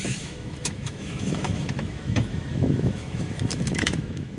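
Handling noise from a phone carried by hand while walking: a low rumble with several short, sharp clicks and knocks scattered through.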